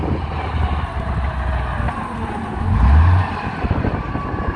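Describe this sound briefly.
Komatsu GD625A motor grader's diesel engine running under load as its blade cuts through soil and turf, with a whine that slides in pitch.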